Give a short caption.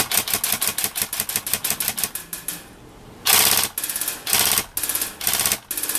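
BOLT M4 SOPMOD airsoft electric gun firing: a few single shots.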